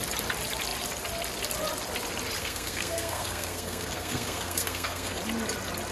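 Hot oil sizzling steadily in a deep fryer as battered pieces fry, with light clicks of metal tongs against the wire rack.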